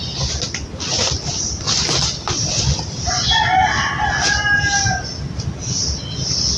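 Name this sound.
rooster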